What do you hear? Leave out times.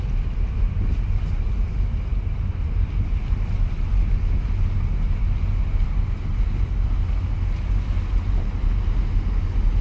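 Wind buffeting the microphone over a steady low rumble and the wash of water as a large container ship passes close.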